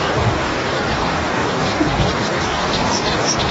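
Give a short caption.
American goldfinch singing faintly: runs of quick, high twittering notes with short pauses between them, over a steady background hiss.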